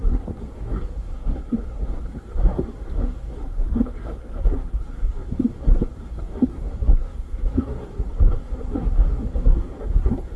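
Irregular low thuds and rumble of a handheld camera jostled by the walker's steps, with footfalls and handling knocks on the microphone; several sharper knocks stand out in the second half.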